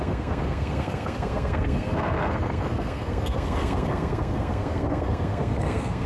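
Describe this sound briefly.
Steady wind rushing and buffeting over the microphone while travelling along a street, with a low rumble of traffic underneath.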